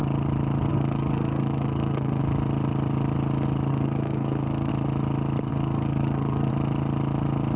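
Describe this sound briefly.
2021 Husqvarna 701 supermoto's single-cylinder engine, with a Wings exhaust, pulling away out of a slow turn.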